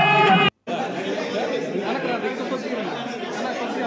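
A single voice talking is cut off abruptly less than a second in, followed by the chatter of a crowd, many people talking at once in a large room.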